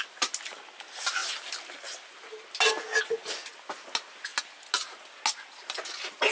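Metal spoon scraping and clinking against a stainless steel plate while mixing rice and curry. There is a run of short clicks, and a louder clang about two and a half seconds in that rings briefly.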